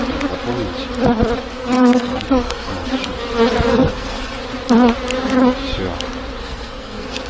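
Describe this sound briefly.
Honeybees humming steadily around an opened nucleus hive, with single bees now and then buzzing close by. Several sharp knocks of wooden hive parts being handled as the hive is covered up.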